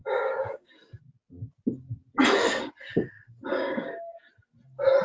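A person breathing hard from exercise exertion, close to the microphone. There are four forceful out-breaths about every second and a half, the loudest about two and a half seconds in.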